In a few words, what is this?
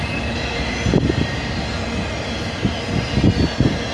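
freight train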